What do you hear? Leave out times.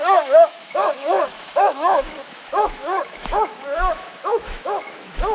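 Hunting dog barking repeatedly on the boar hunt.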